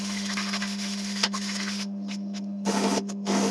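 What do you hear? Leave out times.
Stick (arc) welding on a steel gas cylinder: the arc crackles and hisses over a steady electrical hum.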